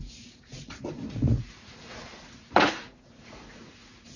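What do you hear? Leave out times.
Handling noise of an M.2 SSD being unscrewed and lifted off a desktop PC motherboard: scattered light clicks and knocks of a screwdriver and gloved hands against the board and sheet-metal case.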